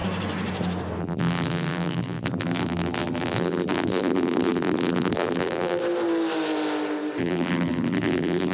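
Turbocharged Porsche 911-based race cars' flat-six engines in a string of short clips: engines pulling hard with the pitch climbing and dropping through gear changes, a run of quick rises and falls in revs, and near the end a stationary car's engine held at a steady speed.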